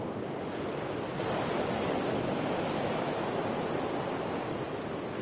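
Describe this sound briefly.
Ocean surf washing onto the shore, swelling and fading with each wave.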